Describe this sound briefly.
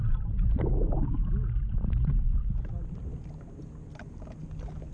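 Lake water sloshing and gurgling close to the microphone, with knocks and splashes.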